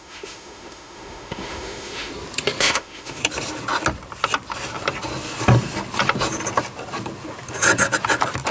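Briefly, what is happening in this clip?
Hands fitting a rubber drive belt onto the plastic pulleys of a CD changer's door mechanism: irregular rubbing, scraping and small clicks of fingers on the belt and parts.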